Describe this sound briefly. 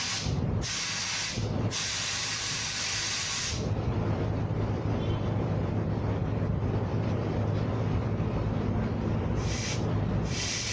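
Nitrogen from a cylinder blown through an air conditioner's copper refrigerant tubing to flush out debris: a loud, steady gas hiss, let out in repeated blasts.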